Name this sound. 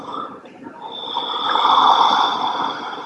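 breathing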